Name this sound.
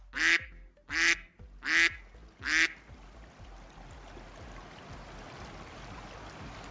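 duck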